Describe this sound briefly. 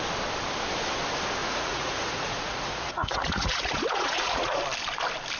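River water flowing steadily.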